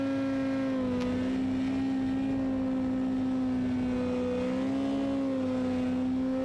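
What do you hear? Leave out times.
Ski-Doo XP 800 snowmobile's two-stroke twin engine running loud and held at high, fairly steady revs while riding, the pitch wavering slightly.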